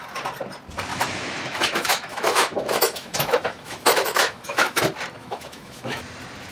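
Irregular light knocks, clicks and rubbing from hands moving tools and cabinet parts.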